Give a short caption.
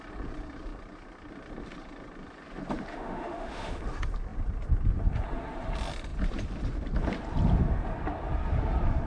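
Wind buffeting the microphone over tyre noise while riding along a dirt and gravel track, with scattered clicks and rattles.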